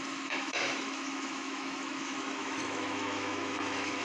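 Steady hum of an induction cooktop running under a frying pan of peas and onion paste, with faint frying from the pan and two light clicks about half a second in. A second, lower hum joins about three seconds in.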